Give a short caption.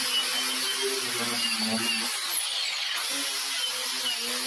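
Small angle grinder running against a steel leaf-spring leaf, cleaning off rust and scale. It makes a continuous motor whine whose pitch dips and recovers as it bears on the metal.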